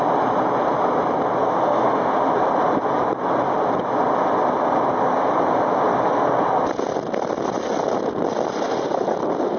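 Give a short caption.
Steady road and wind noise from a vehicle driving along a sealed road.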